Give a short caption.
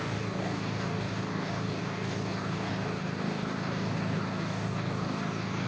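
Engine-driven multi-purpose chopper-shredder machine running steadily: a loud, constant mechanical drone.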